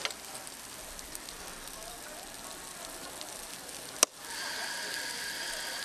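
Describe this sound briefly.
Food-stall clatter: a metal spoon scraping and clicking against a bungeoppang mold plate while cheese is spread, over a steady background hum.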